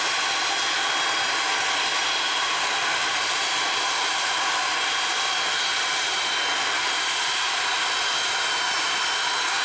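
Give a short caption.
Antonov An-124's four Progress D-18T turbofan engines at taxi power as the aircraft taxis close by: a steady, loud rushing hiss with several high whining tones held over it.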